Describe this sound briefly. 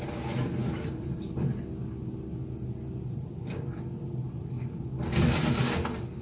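Excavator engine running steadily while its bucket breaks up an old fiberglass speedboat and demolition debris.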